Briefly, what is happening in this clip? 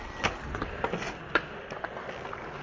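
Skatepark clatter.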